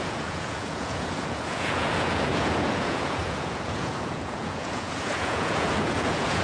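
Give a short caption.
Ocean surf.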